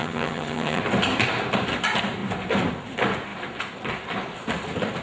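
Feet thudding and tapping on wooden stage boards over a dense wash of crowd voices, with a sharper knock about four and a half seconds in.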